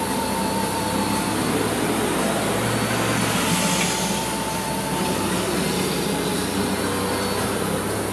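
Gasoline pump nozzle filling a vehicle's fuel tank: a steady rushing hiss of flowing fuel with a faint steady whine, swelling briefly about halfway through.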